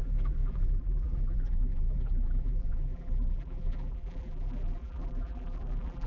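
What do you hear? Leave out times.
Steady rumble and road noise of a moving vehicle.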